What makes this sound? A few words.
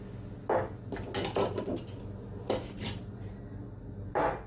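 glass jar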